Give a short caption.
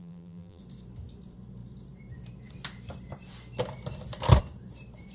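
Kitchen handling noises: scattered light clicks and knocks as a pepper mill and other utensils are picked up and put down.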